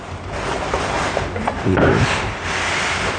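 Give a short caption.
Grey seamless backdrop paper rustling as it is unrolled by hand from its roll.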